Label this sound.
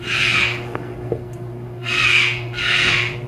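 hiss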